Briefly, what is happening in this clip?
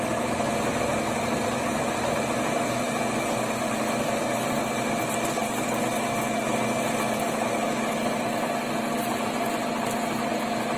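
Metal lathe running as its tool turns down a steel ring for a motorcycle magneto housing's bearing seat.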